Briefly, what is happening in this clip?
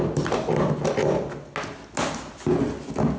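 A small cardboard box being opened by hand: a quick run of scrapes, rustles and knocks.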